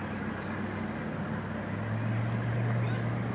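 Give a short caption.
Distant motorboat engine droning steadily.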